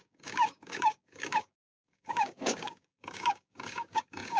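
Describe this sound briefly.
Swivel trailer jack on a coop's adjustable caster wheel being hand-cranked.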